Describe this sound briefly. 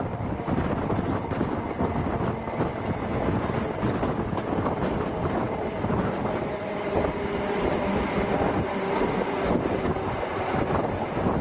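Passenger train running at low speed over the tracks: wheels clattering over rail joints and points, with drawn-out wheel squeal that slowly changes pitch.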